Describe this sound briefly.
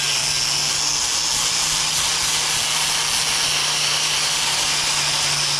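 Power grinder grinding out a crack in a fiberglass pool shell, running steadily to open the crack for a new fiberglass patch.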